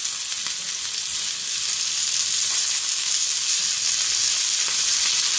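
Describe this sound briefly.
Marinated chicken drumsticks sizzling on a hot ridged grill pan, a steady hiss that swells louder.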